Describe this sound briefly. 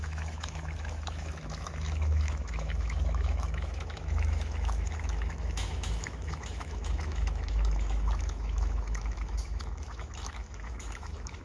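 A litter of Golden Retriever puppies lapping from a shared metal feeding pan: many small, irregular wet clicks over a steady low rumble.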